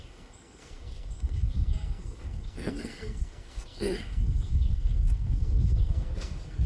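A man coughs once between two spoken words, over an uneven low rumble that builds through the second half.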